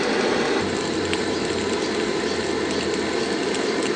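Small fire burning on the rubber tyres of a metal toy grader: a steady crackling hiss, with a low hum underneath from about a second in until about three seconds in.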